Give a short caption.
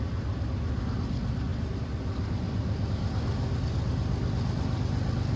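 Diesel locomotive engine running steadily at close range, with a deep, constant rumble.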